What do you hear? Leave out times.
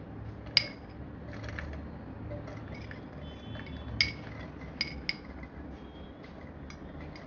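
A metal spoon clinking and scraping against a glass bowl and a plastic blender jar as pomegranate arils are scooped in. The clinks are light, scattered and irregular, over a low steady background hum.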